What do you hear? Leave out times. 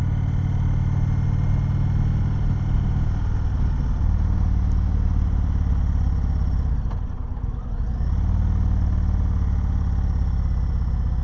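Indian Chieftain Dark Horse V-twin motorcycle engine running under way.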